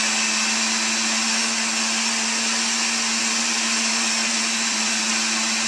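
Countertop blender running steadily, blending a liquid spinach, banana and coconut-milk smoothie: a steady motor hum over a whirring rush.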